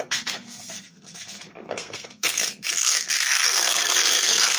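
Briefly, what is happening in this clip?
Small ornate metal scissors snipping paper in short cuts, mixed with the rustle and crinkle of paper, plastic film and foil being handled.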